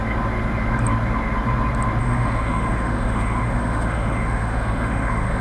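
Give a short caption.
Steady low hum and hiss from an open recording microphone, with a few faint short ticks scattered through.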